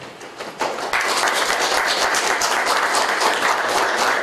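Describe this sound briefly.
Audience applauding.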